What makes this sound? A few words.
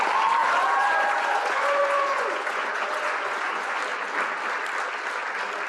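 crowd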